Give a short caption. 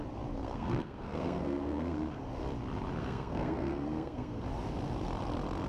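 Motocross dirt bike engine revving hard, its pitch rising again and again as the rider accelerates through the gears and dropping between, over a steady rush of wind and rumble from the rough track, heard from a helmet-mounted camera.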